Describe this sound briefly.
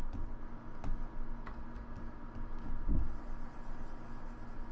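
Computer mouse being clicked and moved on a desk: a few sharp clicks and faint rubbing.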